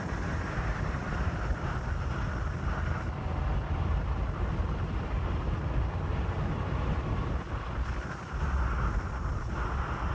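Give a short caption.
Porsche 911 Carrera 3.2's air-cooled flat-six engine running at highway cruise, heard from the open cockpit of the cabriolet with steady wind rush and tyre noise over it.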